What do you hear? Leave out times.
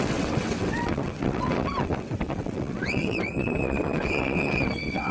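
Wind rushing over the microphone on a fast-moving roller coaster.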